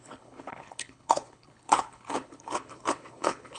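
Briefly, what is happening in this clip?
Close-miked chewing of tteokbokki rice cakes and fish cakes in spicy sauce: quick, wet mouth clicks and smacks repeating steadily.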